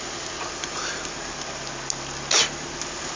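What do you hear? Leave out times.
Off-road SUV engine idling low.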